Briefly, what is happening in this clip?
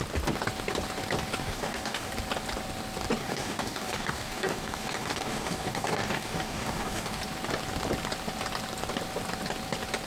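Steady rain falling, with many separate drops tapping sharply on a surface.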